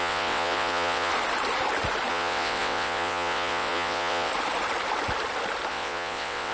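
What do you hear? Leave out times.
Steady rushing and splashing of water falling from pool water features, a spa spilling over into the pool and wall scuppers.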